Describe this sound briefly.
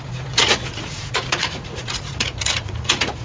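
Recessed downlight fixture being pushed up into a ceiling hole, its metal retaining tabs and housing giving a series of sharp clicks and clatters.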